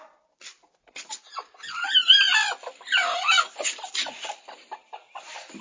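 A chicken squawking loudly in a run of wavering, rising-and-falling calls, after a few sharp knocks in the first second or so.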